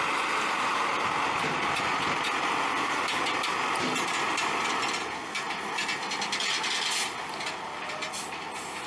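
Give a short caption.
International DTA360 5.9 L inline-six turbo diesel of a 1992 International 4700 dump truck running steadily.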